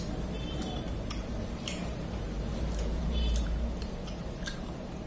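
Fingers scraping and tapping a stainless steel plate while gathering the last of the food, giving a scatter of sharp light clicks, a few with a faint metallic ring, over a steady low hum.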